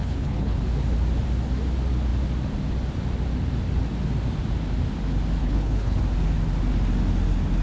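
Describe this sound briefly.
Steady traffic noise on a wet city street, a continuous hiss of tyres on rain-soaked pavement.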